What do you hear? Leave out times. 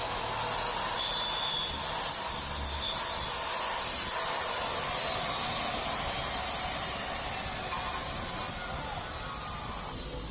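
An electric chop saw's blade cutting through an aluminium window profile.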